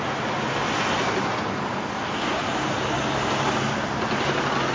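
Steady outdoor din of vehicle engines running, with a low, even hum under a broad hiss.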